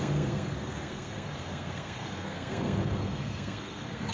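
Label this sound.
brake drum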